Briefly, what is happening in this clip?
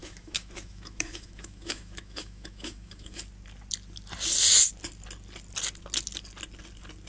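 Close-miked eating sounds of spicy Buldak instant ramen noodles: wet chewing and smacking mouth clicks throughout.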